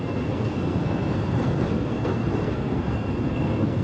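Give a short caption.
Chicago 'L' rapid-transit trains running over the elevated steel track and round a tight curve, with a heavy steady rumble and wheel clatter.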